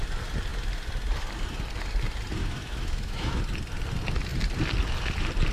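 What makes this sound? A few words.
bicycle tyres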